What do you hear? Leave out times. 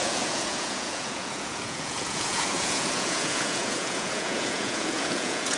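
Small ocean waves washing over a rocky shore, with seawater rushing and foaming through a channel between the rocks.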